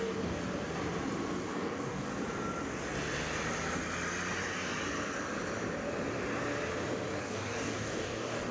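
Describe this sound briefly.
Rail vehicles rolling through a street crossing where the railway meets the tramway: a steady rumble of wheels on track.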